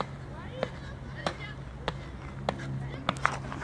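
Sneakers landing on a rubberised running track as a man jumps through a row of mini hurdles: about ten light, irregularly spaced impacts.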